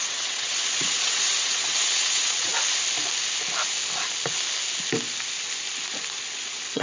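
Chopped mushrooms and onions sizzling in oil and butter in a nonstick frying pan, with a steady hiss and small scrapes and taps as they are stirred with a spatula. A brief louder clatter comes about six and a half seconds in.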